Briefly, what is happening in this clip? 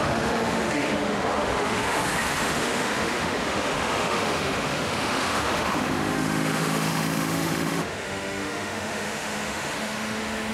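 Road traffic: the steady rush of cars passing on a town street.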